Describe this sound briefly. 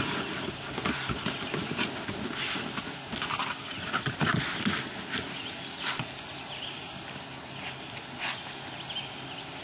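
Red corrugated-plastic (coroplast) folding kayak being handled and climbed into.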